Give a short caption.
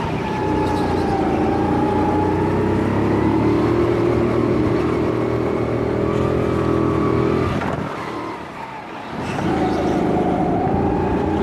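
Go-kart engine running hard through a lap, heard from on board, its pitch rising and falling with the throttle.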